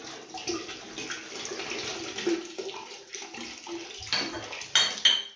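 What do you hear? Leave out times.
Green glass beer bottles clinking against each other and the bucket as they are washed, with water sloshing and splashing in a plastic bucket.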